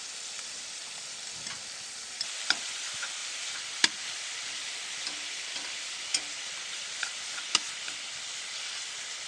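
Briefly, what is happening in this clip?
Ground beef sizzling in hot oil in a pot on a wood stove, with chopsticks clicking against the pot as it is stirred.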